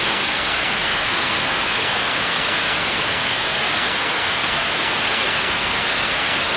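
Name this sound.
rocket engine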